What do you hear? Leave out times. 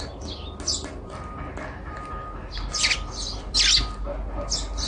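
Eurasian tree sparrows chirping at a seed feeder.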